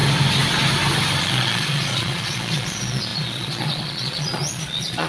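A motor vehicle's engine running with a steady low hum, slowly fading away. A bird chirps a few times in the second half.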